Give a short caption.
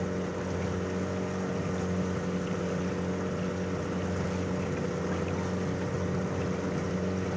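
Dinghy outboard motor running steadily while under way, a constant engine drone over a steady hiss.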